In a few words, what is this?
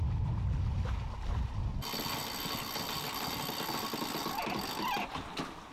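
sheet winch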